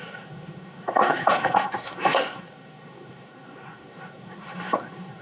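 Dry decarboxylated cannabis being crumbled by hand and dropped into a glass jar. A quick run of light crackles and taps comes about a second in and lasts about a second, with one more faint tap near the end.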